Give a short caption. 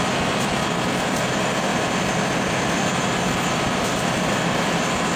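Heat gun running steadily, its fan blowing hot air to shrink clear plastic wrap around ball-shaped bath products.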